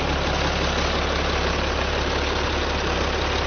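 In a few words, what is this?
diesel engine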